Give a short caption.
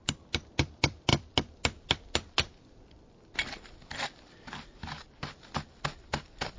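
A metal tent peg being hammered into snow and frozen ground.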